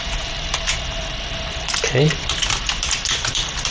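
Typing on a computer keyboard: irregular keystroke clicks, a few at first and then a quicker run in the second half, as a line of code is edited.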